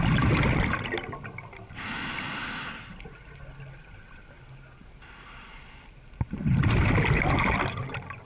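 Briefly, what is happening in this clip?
Scuba diver breathing underwater through a regulator.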